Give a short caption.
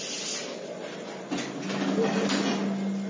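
Metal pots and kitchen utensils clattering and scraping as they are moved by hand, in several separate bursts.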